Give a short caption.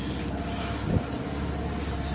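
Motorboat engine running steadily, with wind on the microphone.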